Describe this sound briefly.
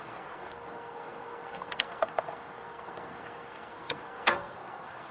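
Sharp knocks and clatters of skipjack and tackle against the aluminium jon boat's deck, a handful of separate hits over a steady rush of fast dam-tailwater current and a faint steady hum.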